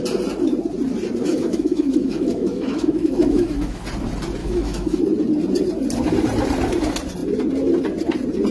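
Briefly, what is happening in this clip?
A flock of racing pigeons cooing, many overlapping low, warbling coos going on continuously.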